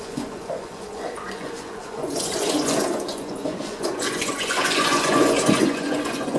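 Kitchen tap running into a stainless-steel sink from about two seconds in, with splashing and light clatter as diced potatoes in a bowl are rinsed under it; the water stops near the end.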